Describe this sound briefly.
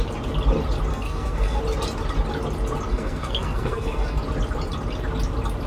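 Water trickling and dripping steadily in a reef aquarium's circulation, over a low steady hum.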